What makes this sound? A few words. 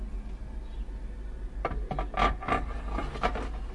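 flood barrier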